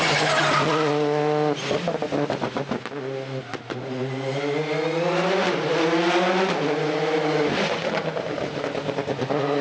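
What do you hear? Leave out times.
Rally cars driven flat out on an asphalt stage, engines revving hard and dropping back with each gearshift.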